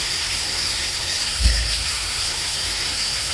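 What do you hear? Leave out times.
Sprouted moong beans with onion and green chilli sizzling in a kadai while a wooden spatula stirs and scrapes them, over a low steady hum.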